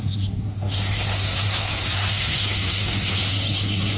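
Catla fish pieces sizzling as they fry in hot oil in a cast-iron kadai, being turned with a spatula. The sizzle swells about a second in and then holds steady.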